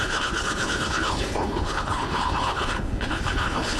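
Toothbrush scrubbing teeth in quick, rhythmic back-and-forth strokes, about six a second, with a brief pause about three seconds in.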